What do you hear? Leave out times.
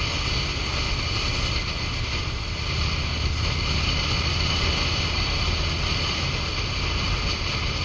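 2005 Harley-Davidson Road King's Twin Cam 88 V-twin engine running steadily at freeway speed, under wind rushing over the microphone and tyre roar.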